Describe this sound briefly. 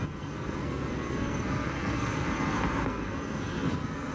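Jet engines of a taxiing Boeing 777 freighter heard across the airport, a steady rumble and hiss.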